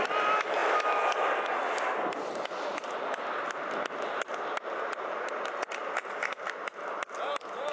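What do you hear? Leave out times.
Roadside din with indistinct voices and many sharp clicks scattered throughout.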